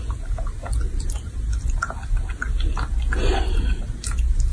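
Baby macaque biting and chewing ripe mango flesh: irregular soft smacking clicks of mouth and teeth in the fruit.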